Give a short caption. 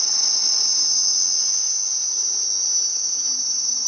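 Male cicada singing with its tymbals.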